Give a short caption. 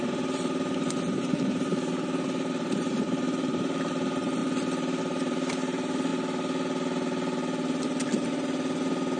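Small engine running steadily at an even speed, with a few light clicks and knocks over it.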